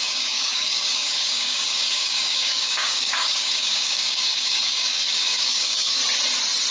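Chicken korma simmering and sizzling in a steel pot over a gas flame: a steady hiss. There are two light knocks about three seconds in, and a wooden spoon starts stirring near the end.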